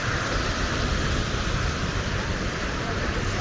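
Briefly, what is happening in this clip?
Outdoor beach ambience: wind rumbling steadily on the microphone over a low wash of people's voices.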